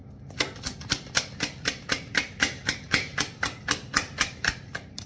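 A deck of oracle cards being shuffled by hand, a quick regular run of card slaps about four a second that starts about half a second in and stops near the end.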